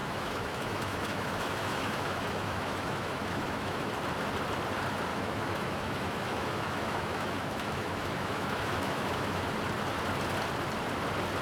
Daren St., Tamsui District - Thunderstorms
Heavy rain, Thunderstorms
Zoom H2n MS +XY
New Taipei City, Taiwan